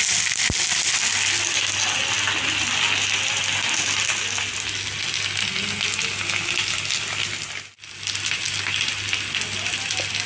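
Spice-marinated fish frying in oil on a flat tawa griddle: steady sizzling with many small popping crackles, loudest at first and then settling lower. It cuts out briefly about seven and a half seconds in and resumes.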